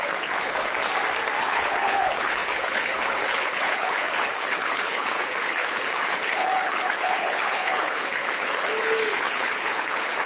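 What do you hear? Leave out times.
Theatre audience applauding steadily, dense clapping throughout, with a few voices calling out now and then among it.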